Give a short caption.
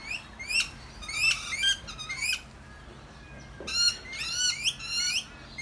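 Several rainbow lorikeets calling in short, shrill screeches, repeated in quick runs and overlapping.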